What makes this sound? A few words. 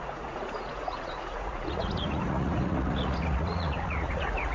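stream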